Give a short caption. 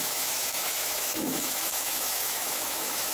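Raw beef chunks going into hot oil with fried onions in a pot.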